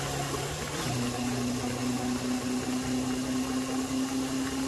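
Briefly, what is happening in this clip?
Suzuki Bandit 600's inline-four engine running under way, with wind hiss.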